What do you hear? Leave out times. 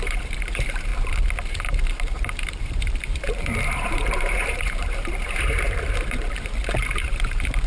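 Muffled underwater sound picked up by a GoPro in its waterproof housing: a steady low rumble of moving water.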